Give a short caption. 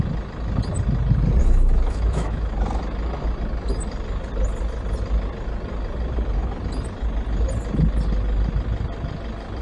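Toyota Fortuner SUV driving over a rough off-road track: steady low engine and running rumble.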